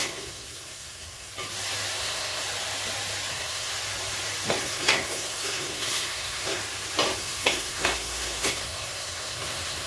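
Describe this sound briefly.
Diced fruit sizzling in hot ghee in a metal pot, being sautéed so the ghee coats it.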